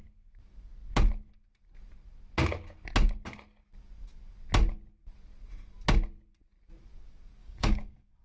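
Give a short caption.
A semi-automatic pistol fired seven single shots at an unhurried pace, each a sharp crack with a short echo off the indoor range's walls.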